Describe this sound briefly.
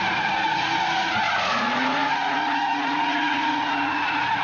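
A car drifting, its engine held at steady revs while the tyres squeal and skid.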